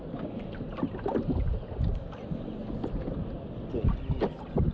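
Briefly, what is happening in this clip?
Wind buffeting the microphone, with scattered light knocks and clicks as rod and reel are handled and cast in a small aluminum boat.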